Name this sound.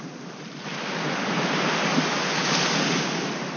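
ocean waves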